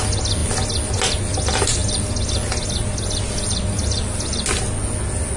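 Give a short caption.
Fingers spreading thick, wet gram-flour paste over colocasia (taro) leaves, making scattered sticky clicks and smacks over a steady low hum.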